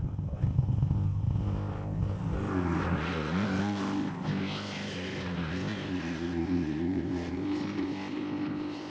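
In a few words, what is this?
dirt bike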